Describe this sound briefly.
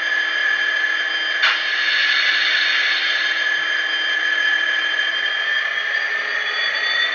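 Dapol N gauge Class 66 model locomotive running under load, its DCC sound decoder playing Class 66 diesel engine sound through small onboard speakers, mixed with the high whine of the model's motor and drive.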